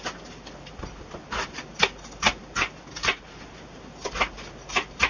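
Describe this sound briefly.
Kitchen knife chopping a large onion roughly on a plastic chopping board: irregular knocks of the blade through the onion onto the board, in uneven runs with short pauses.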